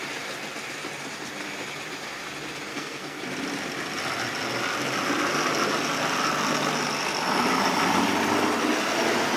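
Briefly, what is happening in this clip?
OO gauge model trains running on the layout: small electric motors whirring and wheels clicking over the rail joints.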